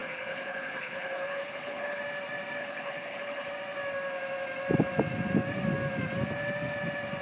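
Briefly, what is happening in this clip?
Motor of a push-button trailer-roof snow removal system whining steadily as it clears snow off the roof, its pitch wavering slightly.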